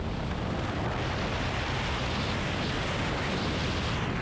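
Airflow from a paraglider in fast flight hitting the camera's microphone: a loud, steady rush of wind noise with heavy low rumble. It cuts off suddenly at the end.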